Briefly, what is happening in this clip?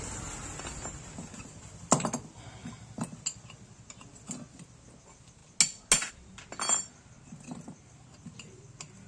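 A steel wrench knocking and clinking against a small motorcycle engine's finned, air-cooled cylinder head during teardown.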